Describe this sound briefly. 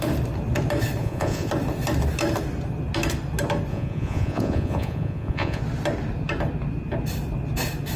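Stainless steel pot of dye heating on a gas stove burner, ticking and clicking irregularly.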